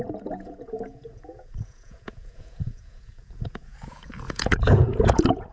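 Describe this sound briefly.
Muffled water noise picked up by a camera held underwater: gurgling and sloshing, with two long swells of low rumble and several sharp splashes in between.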